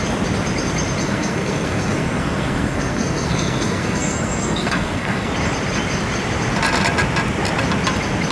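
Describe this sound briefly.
Outdoor countryside ambience.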